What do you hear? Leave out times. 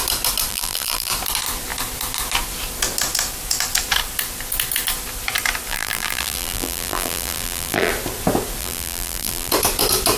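Buttons of a Razer Basilisk V3 gaming mouse clicked in three rapid runs.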